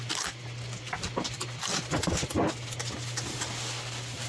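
Cardboard shipping box being opened by hand: its flaps scrape and thump in a string of short knocks and rustles, most of them in the first three seconds, then quieter handling.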